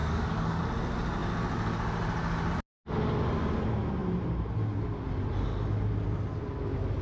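Bizon combine harvester's SW 400 six-cylinder diesel engine running steadily as the combine drives slowly forward. The sound drops out for a moment about two and a half seconds in.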